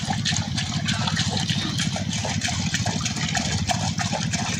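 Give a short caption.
Water splashing and dribbling as hands scoop fish fry out of a net gathered in shallow water, a dense crackle of small splashes over a steady low hum.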